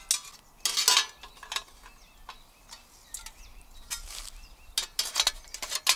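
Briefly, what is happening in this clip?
Stainless-steel panels of a Petromax folding firebox being unpacked and fitted together: scattered metal clinks and clacks, with a few sharper knocks.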